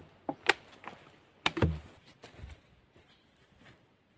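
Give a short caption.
Close handling noise: a quick run of sharp clicks and knocks.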